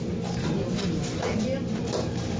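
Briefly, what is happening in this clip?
Close-up chewing and mouth sounds of a person eating, with a few sharp clicks of a metal fork against a foil-lined foam takeout container, over a steady low hum.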